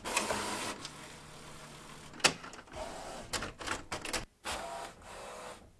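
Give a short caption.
Canon inkjet printer running a print job, whirring and clicking as it feeds the paper and prints.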